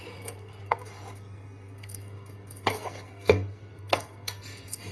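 A steel spoon clinking and scraping against a stainless steel bowl while scooping out ground dal batter: about eight short, irregular clinks.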